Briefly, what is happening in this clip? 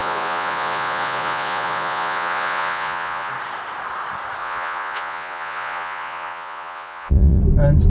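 MG HS SUV with a 1.5-litre turbo petrol engine driving along a lane toward the camera.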